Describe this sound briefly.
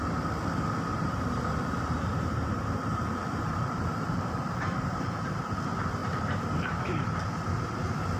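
Diesel engines of a CAT wheeled excavator and a Hyundai crawler excavator running steadily under digging work, with a continuous whine over the low engine rumble.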